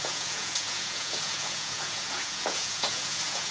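Thick masala gravy sizzling in a non-stick frying pan while a wooden spatula stirs it briskly, with a few light knocks of the spatula against the pan.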